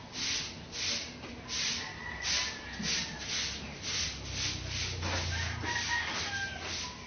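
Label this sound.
scraping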